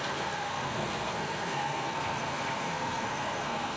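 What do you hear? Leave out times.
Ride-on live steam miniature locomotive running along its track: a steady, dense rush of steam hiss and rapid mechanical clatter.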